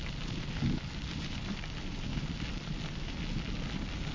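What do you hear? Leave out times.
Bicycle tyres rolling over a gravel trail with a steady crackle, over a low rumble, with a few louder bumps along the way.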